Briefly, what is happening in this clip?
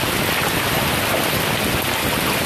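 Steady rain falling, an even hiss with scattered small raindrop ticks.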